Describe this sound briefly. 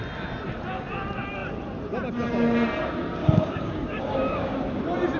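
Men's voices over football-stadium ambience.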